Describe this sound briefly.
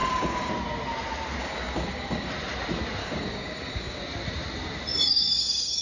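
London Underground S-stock train on the move along the platform: a heavy rumble with rhythmic wheel clicks and a motor whine falling slowly in pitch as it slows.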